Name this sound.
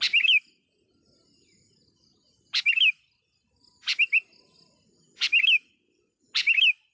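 bulbul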